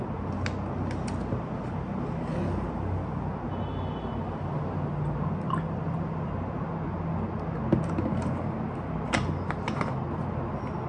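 Milk poured from a plastic bottle into a ceramic cup over a steady low hum, with a few sharp clicks and knocks as the bottle and cup are handled on the wooden table, the loudest a little past two-thirds of the way through.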